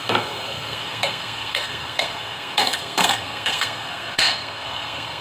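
A metal spatula knocks and scrapes against a heavy cooker pot while food is tossed, with about a dozen sharp irregular clinks over a steady sizzle of vegetables frying in oil.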